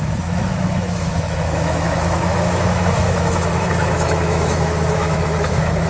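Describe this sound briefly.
Heavy diesel engine of earthmoving machinery running steadily, its pitch lifting briefly a few times.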